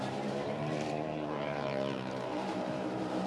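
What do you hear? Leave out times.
Motorcycle engine running hard as it circles the wooden wall of a well-of-death drum, its pitch rising and falling in waves with each lap.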